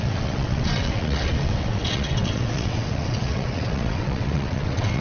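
City street ambience: a steady low rumble of traffic, with a few faint clicks.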